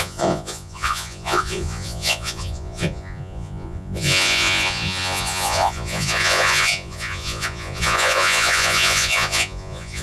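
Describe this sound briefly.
Rice being washed by hand in a steel pot.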